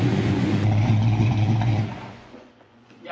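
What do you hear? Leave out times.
Mopar 440 V8 in a 1968 Dodge Charger idling loudly on Edelbrock fuel injection, running rich while the idle fuel is being leaned out.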